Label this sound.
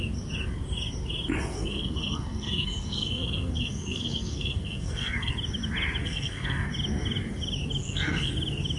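insect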